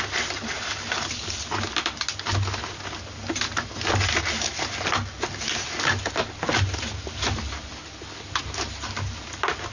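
Plastic housing of a small portable inverter generator being handled and pulled open by gloved hands: scattered clicks, knocks and rustling against the casing.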